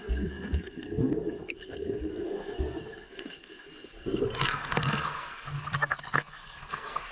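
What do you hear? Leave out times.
Splashing and gurgling water from swimmers, heard by a camera at the waterline.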